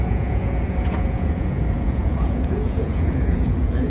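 Steady low rumble of a Long Island Rail Road electric commuter train, heard from inside the car at the doors, with faint voices in the background.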